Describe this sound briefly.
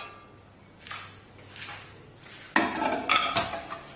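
Metal spatula scraping and clinking against a wok and a serving bowl as curry is scooped out.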